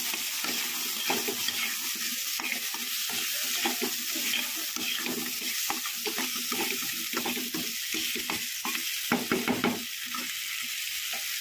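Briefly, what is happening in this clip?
Crab pieces with onion and garlic frying in hot oil in a wok: a steady sizzle, with a metal spatula scraping and knocking against the pan as they are stirred.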